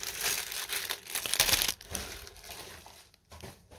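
Thin clear plastic bags crinkling as they are handled: a strip of small zip bags holding acrylic diamond-painting stones. The crinkling is loudest for the first two seconds, then turns to quieter, broken rustling with short pauses.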